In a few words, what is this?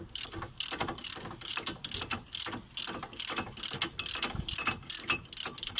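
ratchet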